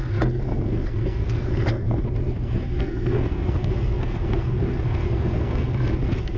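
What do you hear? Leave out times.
Heavy wind noise buffeting the microphone: a loud, steady rush with a low rumble and a steady hum underneath.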